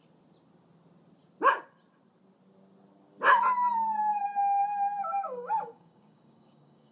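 Small dog gives one short bark, then about a second and a half later a single long howl of over two seconds at a steady, slightly falling pitch that wavers before it breaks off. It is warning off coyotes it has heard below.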